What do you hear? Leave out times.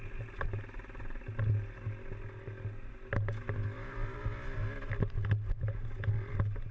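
Yamaha DT175 two-stroke single-cylinder dirt bike engine running on the move, its pitch rising and falling several times as the throttle is opened and closed, over a deep steady rumble with scattered knocks and clicks.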